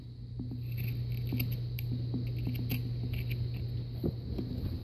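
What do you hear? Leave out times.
Fiskars scissors snipping through a rubber neck seal: a run of faint small clicks and cuts.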